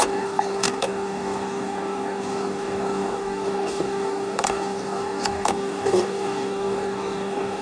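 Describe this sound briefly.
Steady appliance hum with a level mid-pitched tone, under scattered sharp clicks and knocks from a knife, bowl and calamansi being handled on a kitchen counter.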